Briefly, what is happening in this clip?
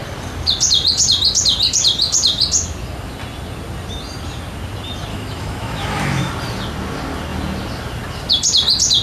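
Cinereous tit (gelatik batu) singing.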